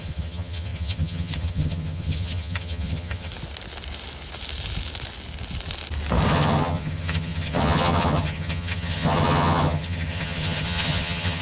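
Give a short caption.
Meat sizzling on a wire-mesh grill over a wood and charcoal fire, the fire crackling with frequent sharp pops.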